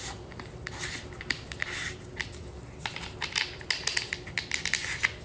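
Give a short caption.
Gloved hands twisting an AAC Tirant 9 pistol suppressor tube, hand-tightening its threaded bottom end cap: a string of irregular rubbing and rustling with small clicks.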